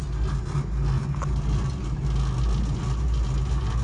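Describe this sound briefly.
Steady low rumble of a moving cable car gondola.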